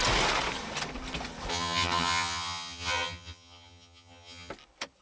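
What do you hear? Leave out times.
Car horns.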